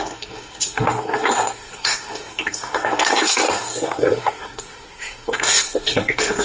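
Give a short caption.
A baby chewing and sucking on a plastic teething toy, with irregular clacks and rattles as the toy's rings knock against the plastic high-chair tray.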